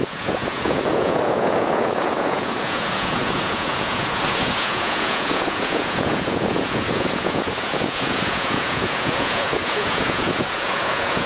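Turbulent water of the Saltstraumen tidal current rushing and churning around a small boat, a steady loud wash, with wind buffeting the microphone.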